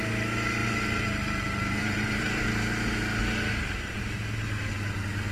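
ATV engine running steadily under way on a dirt trail, easing off slightly about three and a half seconds in.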